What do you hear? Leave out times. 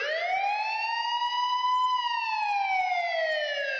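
Vehicle siren on a slow wail.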